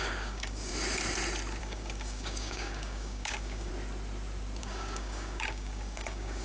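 Sparse, irregular computer keystrokes and clicks while text is being edited, each a short sharp tap, over a faint steady low hum.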